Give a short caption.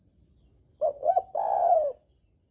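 Spotted dove cooing.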